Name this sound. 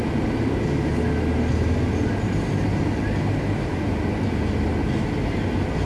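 car interior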